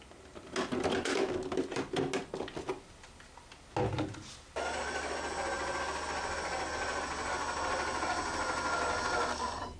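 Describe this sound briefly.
Small electric motor and gear drivetrain of an Axial SCX10 II RC crawler whirring in short throttle bursts with its wheels spinning off the ground, with clicks and knocks in between and a steady high whine during the bursts.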